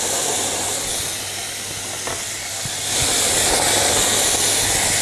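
Small pieces of chicken breast and onions frying in oil in a pan, a steady sizzle that grows a little louder about three seconds in. The onions are at the caramelising stage.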